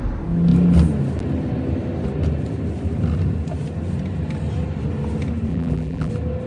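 A vehicle driving on a road with a steady low engine rumble, swelling louder about half a second in.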